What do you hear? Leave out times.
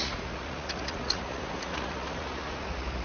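Wind noise on the microphone with small handling clicks.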